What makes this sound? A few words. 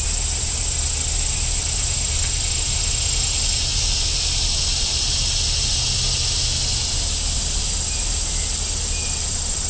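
insects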